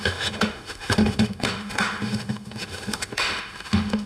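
ABS plastic chassis plates being pressed together, their snap-fit tabs clicking into place in a series of sharp, irregular clicks.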